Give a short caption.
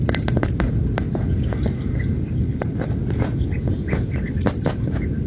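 Mallard ducklings dabbling at the water's edge: faint, irregular rapid clicks from their bills, with a few soft peeps, over a low steady rumble.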